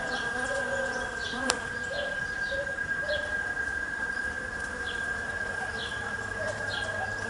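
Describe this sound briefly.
Many bees buzzing as they work a flowering tree, a wavering hum over a steady high-pitched whine.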